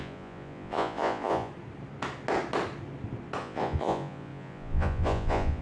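Barber's hands striking a man's shoulders in a tapping massage: sharp slaps in quick groups of three, a new group about every second and a quarter.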